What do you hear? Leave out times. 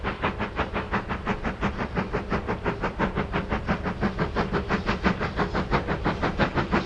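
Steam locomotive working hard with a train, its exhaust chuffing in a rapid, even beat that grows louder as it approaches.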